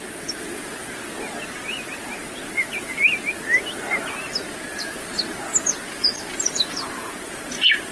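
Canário-rasteiro (stripe-tailed yellow finch) singing faintly: short, quick high chirps and twitters begin about two and a half seconds in, with a louder sharp note near the end.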